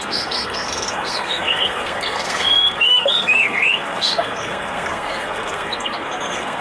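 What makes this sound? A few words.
birds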